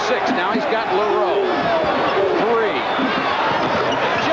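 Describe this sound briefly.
Arena crowd voices and noise during live college basketball play, with a basketball bouncing on the hardwood court, heard through an old TV broadcast recording.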